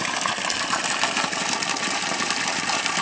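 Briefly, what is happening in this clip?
Engine-driven borehole pump running steadily while water gushes out of the outlet pipe in a thick, strong stream.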